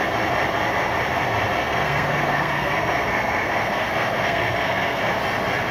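Miniature garden model train running on its track, a steady running noise.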